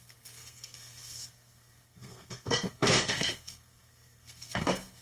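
A few short clatters and knocks of hard objects being handled on a workbench, a cluster about two and a half seconds in and another near the end, over a faint steady hum.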